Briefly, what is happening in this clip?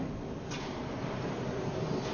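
A Komatsu 1600-ton hot forging press at work. A steady, loud hiss of air or die spray runs at the hot dies.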